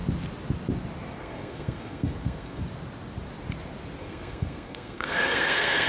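Marker writing on a whiteboard on an easel: irregular soft knocks from the pen strokes, then a longer scratchy stroke with a faint squeak near the end.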